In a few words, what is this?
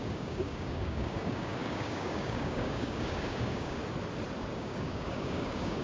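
ocean surf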